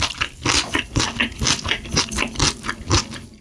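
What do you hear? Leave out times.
Close-miked chewing of spicy fried rice with octopus and abalone.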